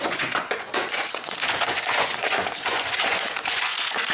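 Clear plastic packaging crinkling and crackling continuously as hands work a toy figure free of it.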